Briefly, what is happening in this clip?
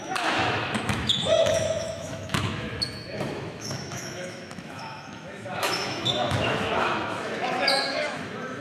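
Live basketball game in a gymnasium: the ball bouncing on the hardwood floor, with short high sneaker squeaks and players calling out to each other.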